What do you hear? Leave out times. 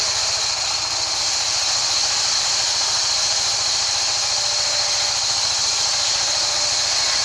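Sawmill band saw running and cutting through a rain tree log: a loud, steady high-pitched hiss and whine from the blade in the wood.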